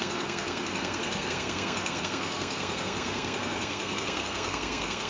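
Caterpillar tracked excavator's diesel engine running steadily close by, with a fast, even clatter.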